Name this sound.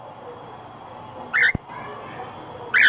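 cockatiel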